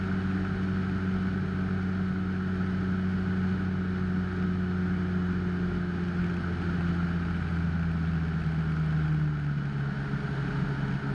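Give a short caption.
Electric motor and propeller of a Skyhunter FPV plane, heard through its onboard camera with wind noise: a steady drone.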